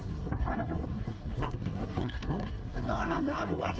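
Strong wind buffeting the camera microphone, a loud, steady, rumbling roar. A voice starts speaking near the end.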